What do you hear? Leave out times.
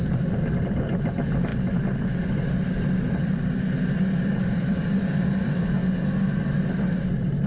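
Dirt-track race car engine running hard and without a break.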